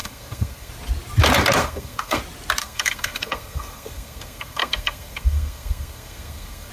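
A cat's claws and paws clicking and scrabbling on a plastic printer top and loose paper as it climbs onto it: a quick burst of clicks about a second in, then scattered lighter clicks and a soft thump.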